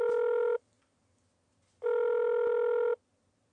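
Telephone ringback tone heard through the phone's earpiece: a steady buzzing tone in pulses of about a second with gaps of about a second between them, twice, and a third starting near the end. It signals that the line is ringing and the call has not been answered yet.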